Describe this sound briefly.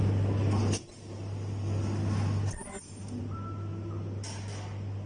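Ultrasonic garment bonding and cutting machine running: a steady low hum broken by five sharp clicks as it cycles.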